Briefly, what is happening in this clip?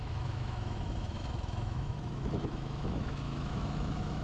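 Motorcycle engine running under way, heard from on the bike, its note rising and falling a few times with the throttle.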